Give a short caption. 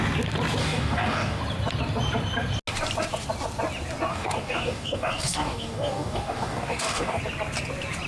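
Chickens clucking on and off.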